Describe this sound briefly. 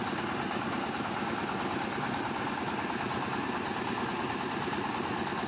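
Mobile rice mill running steadily under load: its diesel engine driving the huller and polisher as rice is milled.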